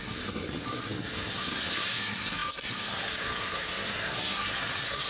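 Double-deck RER C electric multiple unit running past close below into the station: a steady rumble of wheels and running gear with a thin, constant high whine that stops just before the end, and one sharp clack about halfway through.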